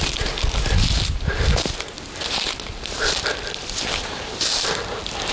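Footsteps pushing through dry leaf litter, sticks and tussock grass, about one rustling, crackling step a second, with stems brushing past.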